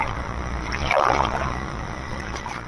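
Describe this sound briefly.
Shallow stream water sloshing and splashing as a hand net is swept and dipped through it.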